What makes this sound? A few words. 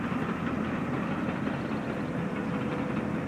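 steam train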